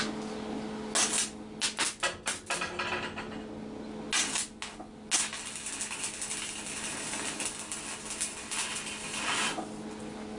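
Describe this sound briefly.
Stick arc welding on mild steel rod.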